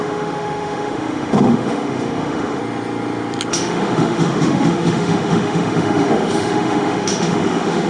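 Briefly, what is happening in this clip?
A steady mechanical hum from a running motor in the workshop.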